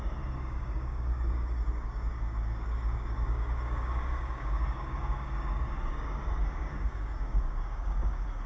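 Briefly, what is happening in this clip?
Steady low rumble of a car's engine and road noise heard from inside the cabin as the car drives slowly, picked up by a windshield dashcam's microphone.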